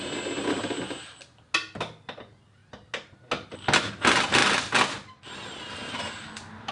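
A power tool run in three short spells of a second or two each, loosening the fasteners to take off the exhaust. Between the spells come sharp metal clicks.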